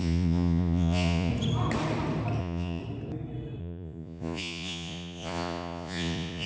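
Badminton doubles rally: a string of sharp racket strikes on the shuttlecock, with short squeaks of shoes on the court floor, in a large echoing hall with spectators' voices behind.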